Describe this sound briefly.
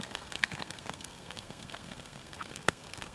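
Rain falling hard, many drops pattering on a surface.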